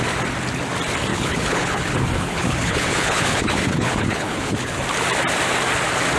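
Wind and small waves washing along the shore, swelling twice, with gusts buffeting the microphone in a few low thumps. Under it runs a faint steady low hum from a distant motorboat engine.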